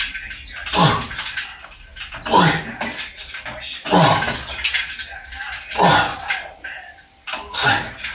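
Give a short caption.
A man grunting with effort on each rep of weighted dips, bodyweight plus 30 kg.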